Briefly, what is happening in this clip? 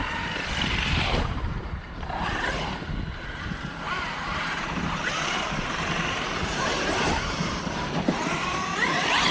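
Losi Super Baja Rey 1/6-scale electric RC truck driving, its brushless motor whining up and down in pitch several times as it accelerates and slows.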